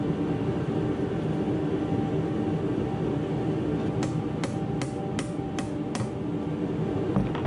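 Six quick hammer taps about half a second apart on the cast-iron headstock of a 1941 South Bend lathe being taken apart, then two lighter knocks near the end, over a steady loud rushing noise.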